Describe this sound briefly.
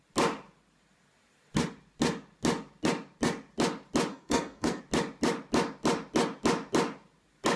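Hammer striking the back of a thin utility-knife blade set in the seam of a hard-plastic Master Lock 410 lockout padlock case, driving it in to split the case open.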